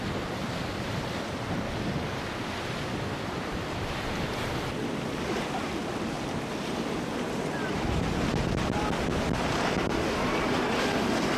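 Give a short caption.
Waves washing and wind blowing across the microphone, with boat motors running under it.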